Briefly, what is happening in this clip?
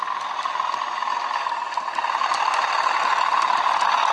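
Bachmann Class 37 model locomotive's DCC sound decoder playing an English Electric diesel engine through the model's built-in speaker.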